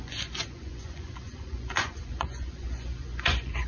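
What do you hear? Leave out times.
Cardboard tiles and tokens being pressed out of a board game punchboard by hand: faint rustling of card with a few sharp snaps as pieces pop free.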